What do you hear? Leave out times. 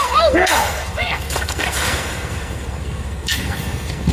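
Young wild hogs squealing in short rising-and-falling calls.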